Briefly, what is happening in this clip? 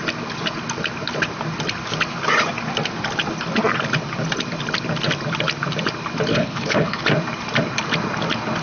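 Two pit bulls lapping water from a plastic bowl, a quick, irregular patter of wet clicks.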